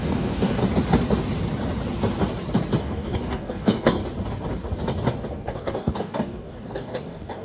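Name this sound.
train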